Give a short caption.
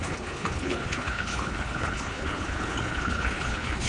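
An SUV driving past on a cobblestone street, its engine and tyres making a steady low rumble.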